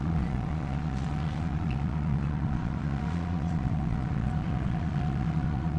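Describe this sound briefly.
A boat's diesel engine running steadily, a low even drone with a thin steady whine above it.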